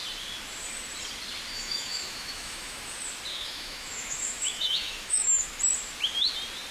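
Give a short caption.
A chorus of small birds chirping and trilling, many short high calls overlapping throughout, over a faint steady hiss.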